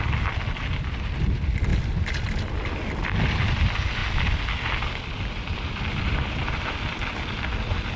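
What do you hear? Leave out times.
Mountain bike riding on a dirt trail: wind rumbling on the microphone and tyres crackling over loose dirt and gravel.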